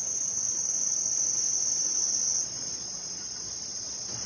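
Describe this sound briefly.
Kaempfer cicada (niiniizemi) singing: a continuous, high-pitched buzzing drone with no breaks, its pitch shifting slightly a few times.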